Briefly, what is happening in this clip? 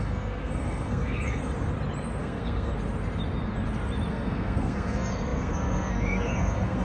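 Outdoor background ambience: a steady low rumble like distant traffic.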